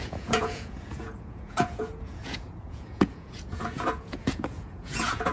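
Playground spinner bowl turning on its post, giving irregular knocks and clicks with a few brief squeaks.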